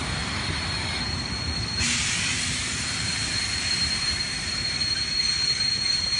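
Steam turbine locomotive running: a steady high whine over a low rumble and hissing steam, the hiss growing sharply louder about one and a half seconds in.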